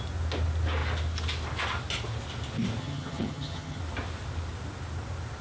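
Computer keyboard and mouse clicks, a scattered handful of short taps, as a new value is typed into a settings field, over a low steady hum.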